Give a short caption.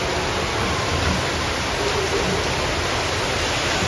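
Steady heavy rain falling outside, a continuous even hiss.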